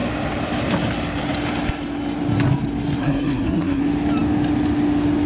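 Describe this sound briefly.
JCB backhoe loader's diesel engine running steadily under load with a constant drone. Scattered knocks and clatter come from the bucket digging through soil and stones.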